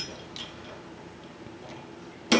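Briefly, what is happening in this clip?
Vise-grip pliers and copper wire clinking and ticking against the neck of a glass wine bottle as the wire wrap is squeezed tight.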